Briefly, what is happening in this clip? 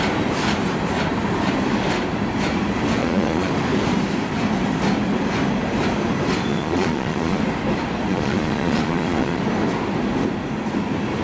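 Empty coal cars of a long freight train rolling past, a steady rumble of steel wheels on rail.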